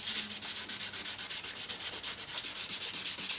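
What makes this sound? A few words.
sanding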